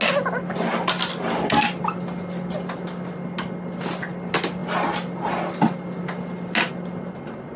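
Ceramic bowls, a serving spoon and a glass clinking and knocking as they are set down and handled on a stone countertop: several sharp separate clinks with softer handling noise between them, over a steady low hum that stops shortly before the end.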